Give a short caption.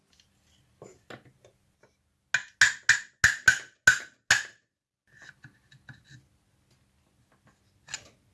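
Hands handling and prising apart a rusty wiper motor's metal gearbox: scattered clicks, knocks and scrapes of tools and parts.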